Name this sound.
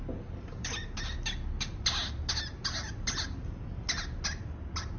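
hamster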